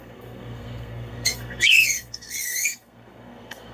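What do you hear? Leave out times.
Bird chirping: many short, high calls, often in quick runs, with a soft low rumble that comes and goes between them.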